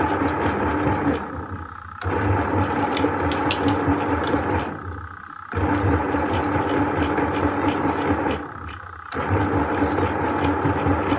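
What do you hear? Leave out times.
Small bucket-type washing machine washing.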